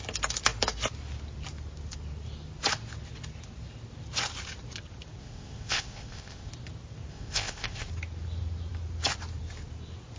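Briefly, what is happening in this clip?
A stretchy clay slime being squished and pulled by hand, giving faint, irregular crackles and small pops over a low steady hum.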